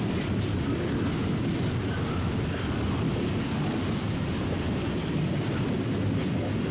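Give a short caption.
Double-stack intermodal well cars of a CSX freight train rolling past: a steady, loud rumble and rattle of steel wheels on rail.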